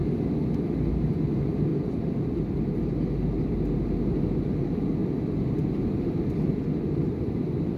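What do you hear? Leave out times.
Airbus A320-200 cabin noise heard from a window seat over the wing during descent: a steady, even rumble of airflow and engines, strongest in the low range, with a few faint steady tones above it.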